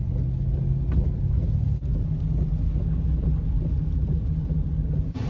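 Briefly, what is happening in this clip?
Car cabin rumble of engine and tyres while driving on wet roads in a hurricane.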